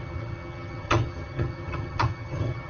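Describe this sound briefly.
Heavy-duty metal circular connectors being fitted back onto a CNC spindle by hand: a run of irregular light clicks and taps, over a steady low hum.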